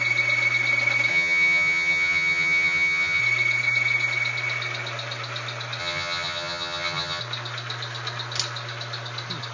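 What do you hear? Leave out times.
Vertical milling machine running with its power quill feed plunging an end mill into an aluminium block.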